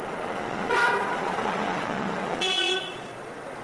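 Two faint, brief car horn toots, about a second in and again about three seconds in, over near silence.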